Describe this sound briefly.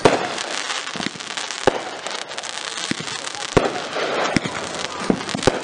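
Aerial fireworks bursting.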